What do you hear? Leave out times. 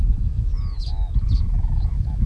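Wind rumbling on the microphone.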